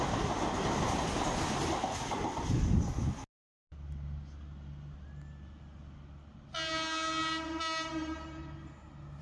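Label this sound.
train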